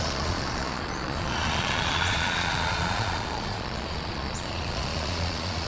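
Steady, low background noise with a constant low hum; no distinct event stands out.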